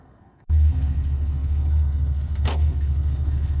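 Steady low rumble of a 1966 Ford Mustang's engine running, heard from inside the car's cabin, cutting in suddenly about two-thirds of a second in. One sharp click comes near the middle.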